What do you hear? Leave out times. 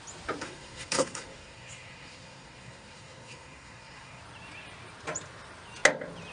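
Metal wrench clicking and clinking on the screw of a worm-drive hose clamp as the clamp on a lower radiator hose is worked loose.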